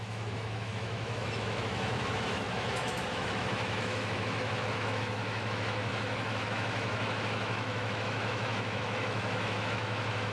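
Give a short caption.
A Class 55 Deltic diesel locomotive's Napier Deltic two-stroke engines running as it moves slowly past along a platform, a loud steady drone.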